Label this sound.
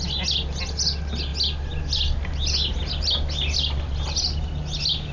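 bird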